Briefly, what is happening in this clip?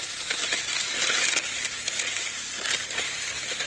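Snow shovel blade pushed along the path, scraping through a thin layer of snow in a continuous rough, grating hiss with scattered small clicks.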